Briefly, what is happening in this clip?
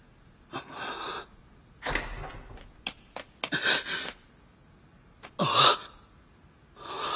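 A man's heavy gasps for breath, the panting of exhaustion.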